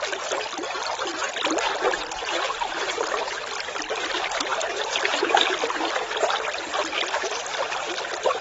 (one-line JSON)
{"title": "Mont-Saint-Guibert, Belgique - The river Orne", "date": "2016-04-10 15:50:00", "description": "Recording of the river Orne, in a pastoral scenery.\nAudioatalia binaural microphone used grouped and focused on the water.", "latitude": "50.63", "longitude": "4.63", "altitude": "99", "timezone": "Europe/Brussels"}